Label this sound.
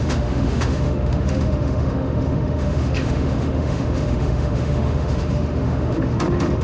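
spray paint can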